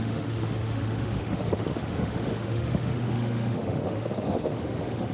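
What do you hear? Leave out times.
Small boat's motor running steadily as the boat moves along the river, with water and wind noise.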